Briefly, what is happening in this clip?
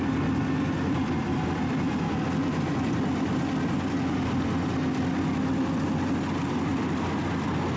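Yanmar rice combine harvester running steadily while cutting standing rice: a loud, even engine drone with a constant hum.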